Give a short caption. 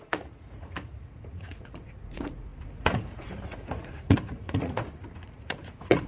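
Irregular clicks and knocks from a DVD/VCR combo player being handled as it is switched on.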